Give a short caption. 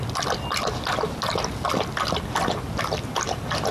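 A Doberman eating ground raw meat from a stainless steel bowl: wet chewing, smacking and lapping, with rapid clicks throughout.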